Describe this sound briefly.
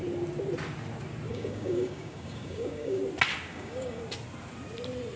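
Pigeons cooing over and over, one soft arched coo after another.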